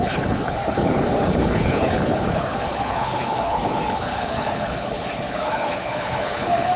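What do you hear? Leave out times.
Street traffic.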